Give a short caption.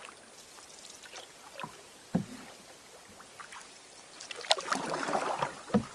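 Canoe being paddled on a calm stream.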